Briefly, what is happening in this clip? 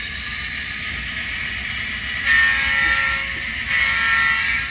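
ESU sound decoders in Atlas N scale diesel locomotives, heard through their tiny speakers: diesel engine sound with a high whine.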